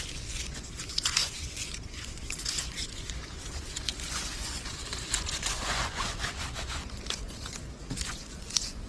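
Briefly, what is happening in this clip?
Dry woodland debris being broken and handled: irregular crackling and crunching of dead twigs and peeling birch bark.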